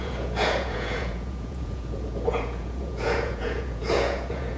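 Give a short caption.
A man's effortful breathing.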